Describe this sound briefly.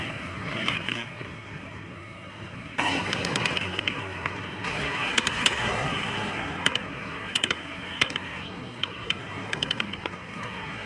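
Road traffic with vehicle horns honking several times.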